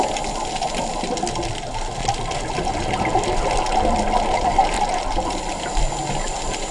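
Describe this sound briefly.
Underwater ambient noise picked up through a camera's waterproof housing: a steady rush of water.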